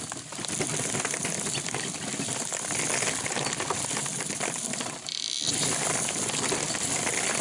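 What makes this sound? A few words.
stone mill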